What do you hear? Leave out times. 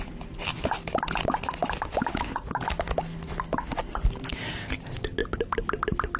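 Close-miked ASMR mouth sounds: wet clicks and lip pops, quick and irregular, as lips work against a small white stick held at the mouth.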